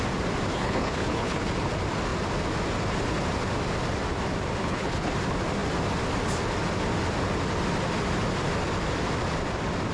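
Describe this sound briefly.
ÖBB Railjet passenger train running at about 140 km/h, mostly inside a tunnel: a steady, loud rolling rumble of wheels on rail with a few faint ticks.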